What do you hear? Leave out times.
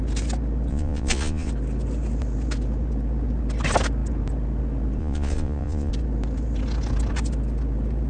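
Scattered light taps and scrapes of a hand tool working soft chinking into a log joint, over a steady low hum.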